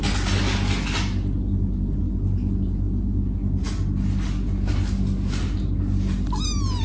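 Kittens purring, a low steady rumble. A brief rustle comes a moment in, and near the end one kitten gives a short, thin mew that rises and then falls in pitch.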